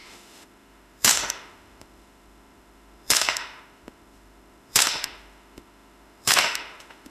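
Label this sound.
suppressed pistol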